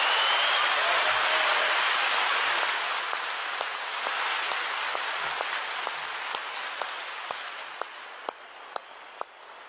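A large theatre audience applauding at the end of a speech, loudest at first and gradually dying away. From about three seconds in, sharp single claps come through at an even pace of about two a second as the rest of the applause fades.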